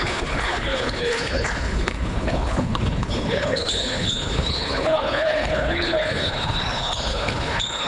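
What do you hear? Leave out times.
Basketball game on a hardwood gym floor: the ball bouncing on the boards and sneakers squeaking in many short high chirps, with voices of players and spectators, all echoing in the large hall.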